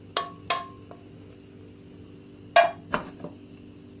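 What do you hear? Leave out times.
Kitchen utensil stirring and scraping in a pot.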